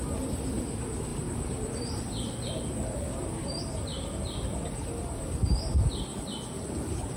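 A bird's high call, one short note followed by two lower ones, repeated every couple of seconds, with softer lower-pitched bird calls underneath. A brief low rumble about five and a half seconds in.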